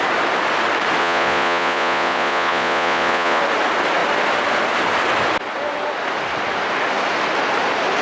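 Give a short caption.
Steady rush of the Köprüçay river's rapids, a continuous even hiss of flowing water.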